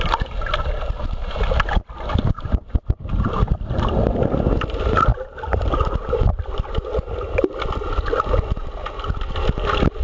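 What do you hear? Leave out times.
Underwater sound picked up by the camera in the sea: a steady low rumble of moving water with scattered clicks throughout.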